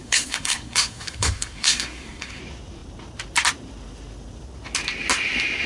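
Light clicking and tapping of tools and small parts as a spade terminal is worked onto an airsoft gun's electric motor: a quick run of clicks at first, a pair about midway, then a few more clicks with a short rub near the end.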